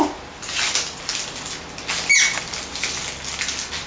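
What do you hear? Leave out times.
A toddler's short rise-and-fall vocal sound and a sharp rising squeak, with light patter of socked feet on a wooden floor.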